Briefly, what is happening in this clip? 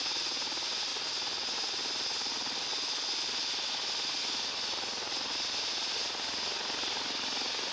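Airbus H135's twin Pratt & Whitney PW206B3 turboshaft engines and rotor running steadily on the ground before take-off.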